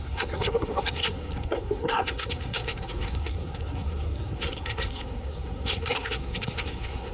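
Scattered light clicks and taps over a faint steady low hum, with the sharpest clicks about two seconds in.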